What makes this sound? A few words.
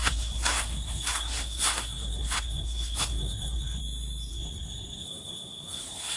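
footsteps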